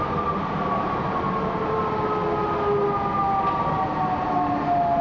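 Type V Vienna U-Bahn train running, its electric drive whining in several tones that slowly fall in pitch as the train slows toward a station, over steady rolling noise of the wheels on the track.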